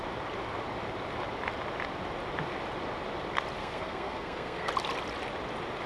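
Shallow stream water running over rocks in a steady wash, with a couple of light clicks about three and a half and four and a half seconds in.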